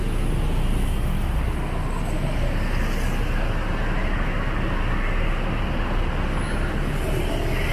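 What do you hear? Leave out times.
Steady road traffic noise: cars passing one after another, their engine rumble swelling and fading several times over a constant hum of tyres and engines.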